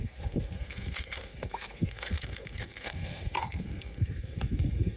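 Irregular knocks and clicks as garlic cloves, shallots and chili peppers are dropped into a cut-open tin can.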